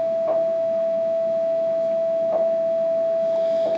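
A steady, unwavering single-pitch tone, like a sustained beep, held throughout and cutting off just before the end.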